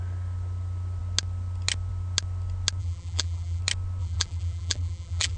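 Steady low electrical hum on the recording. From about a second in, sharp ticks come evenly about twice a second.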